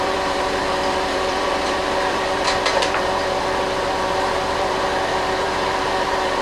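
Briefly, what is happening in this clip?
Slide projector humming steadily from its cooling fan and motor.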